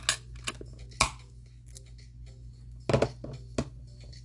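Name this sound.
handling noise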